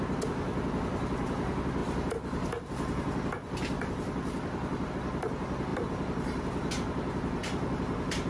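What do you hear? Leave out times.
Meat cleaver chopping raw chicken on a thick wooden log chopping block: irregular sharp thwacks, sometimes two or three in quick succession, over a steady background hum.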